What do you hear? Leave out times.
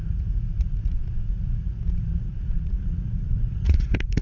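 Wind buffeting the microphone of an action camera on a mountain biker speeding down an asphalt road, a steady low rumble mixed with tyre noise.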